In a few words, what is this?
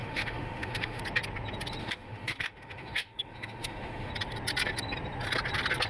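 plastic parts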